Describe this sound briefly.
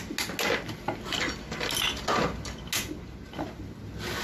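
Steel and friction clutch plates from a Toyota Harrier automatic transmission clutch pack clinking and clicking against each other and the metal drum as they are pried loose and lifted out by hand. A steel pick is also scraping in the drum. The clinks come irregularly, with a few louder ones scattered through.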